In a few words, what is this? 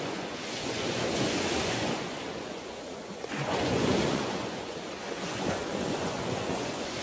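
ocean surf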